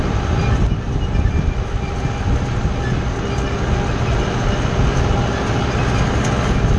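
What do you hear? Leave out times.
Kubota tractor's diesel engine running steadily under load, pulling a hay wheel rake, with a continuous mechanical rattle from the tractor and rake.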